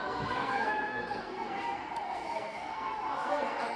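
Echoing gymnasium din of a futsal game: shouting voices from players and spectators over the thuds of the ball on the hard court.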